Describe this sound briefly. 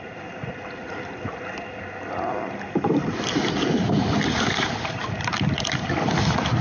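Kayak paddle dipping and splashing in the water.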